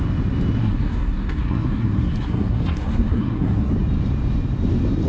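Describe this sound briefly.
The riding sound from a bicycle-mounted camera: a steady rush of wind on the microphone and rolling road noise, with a few faint ticks.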